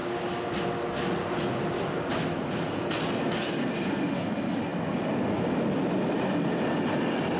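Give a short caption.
Freightliner Class 66 diesel locomotive running past close by.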